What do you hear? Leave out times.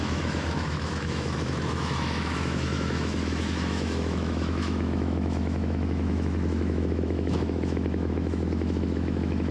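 An engine running steadily.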